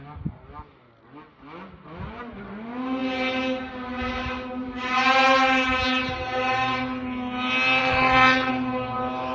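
Snowmobile engine running at high revs. It is faint and wavering at first, then grows much louder from about two and a half seconds in as the machine comes closer, holding a steady pitch with swells in loudness.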